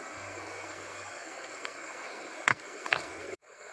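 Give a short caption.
River water rushing steadily over a stony bed.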